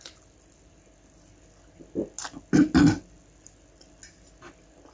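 A woman clearing her throat while eating: two short sounds close together about three seconds in, after a fainter one a little earlier.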